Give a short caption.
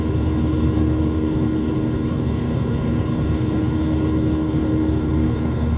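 Ryanair Boeing 737 jet engines at climb power after takeoff, heard inside the cabin over the wing: a loud, steady low rumble with a whine of several steady high tones on top.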